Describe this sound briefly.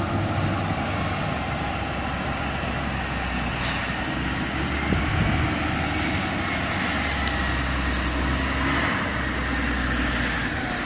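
Steady rumble of motor vehicle engines, with the engine pitch slowly rising and falling as vehicles speed up and slow down.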